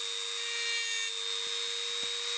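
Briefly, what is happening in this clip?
High-speed rotary tool with a carving burr whining steadily as it textures wood, its pitch creeping slightly upward. A rougher grinding comes and goes as the burr bites into the wood.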